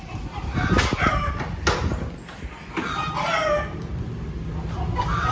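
Chickens clucking, with a rooster crowing, in short scattered calls. A low steady rumble builds near the end.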